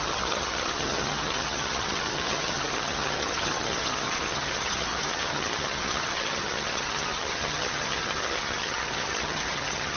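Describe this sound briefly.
A steady, even hiss of noise that sounds much like rain falling, with no speech or tones in it.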